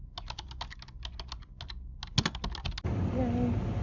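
Keyboard typing: quick, irregular clicks for nearly three seconds that stop abruptly. A steady background rumble follows, with a brief voice near the end.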